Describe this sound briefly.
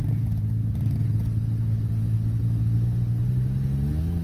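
ATV engine running steadily under load as the quad pushes through a flooded mud hole.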